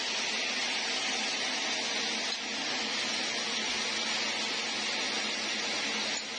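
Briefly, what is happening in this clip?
Band sawmill running: a loud, steady machine noise that dips briefly in level a few times.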